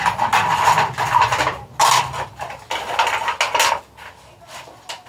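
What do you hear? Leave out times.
Clattering and rustling of recyclable junk being handled and moved about.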